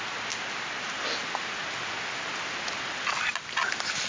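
Smoking campfire hissing steadily, with a few sharp crackles, the loudest a little past three and a half seconds in.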